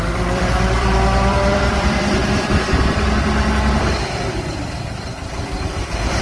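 Engine of a large Hyster forklift revving while the operator works the mast hydraulics, then dropping back toward idle about four seconds in.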